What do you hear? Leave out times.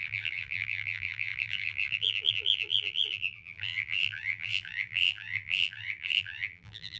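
Hwamei laughingthrushes singing almost without pause: loud, varied phrases of fast trills and slurred whistles.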